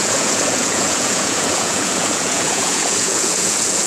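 Water rushing steadily in a nearby stream, an even hiss with no breaks.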